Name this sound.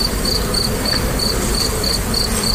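cricket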